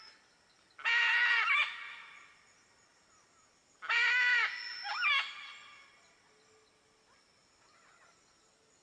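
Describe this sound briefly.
Macaw squawking.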